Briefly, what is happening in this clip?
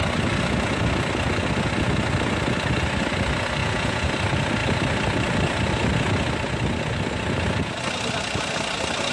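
A short pitched beep.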